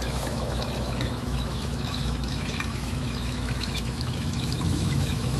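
Chicken broth pouring in a steady stream from a carton into a cast-iron Dutch oven.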